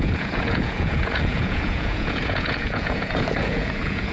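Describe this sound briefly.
Mountain bike riding down a packed-dirt forest trail: steady wind noise on the microphone and tyre noise, with frequent short clicks and rattles from the bike over the bumps.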